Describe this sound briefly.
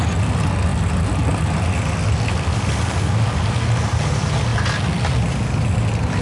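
Steady riding noise from a moving bicycle on a brick-paved street: a low rumble of wind on the microphone and tyres on the pavers.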